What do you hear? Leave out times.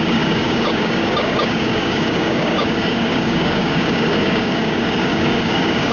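Fire truck engine running steadily, a constant loud drone with a low hum.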